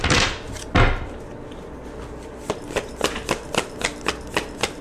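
Tarot cards being shuffled by hand: two sharp knocks in the first second, then after a short pause a run of light card clicks, about four a second.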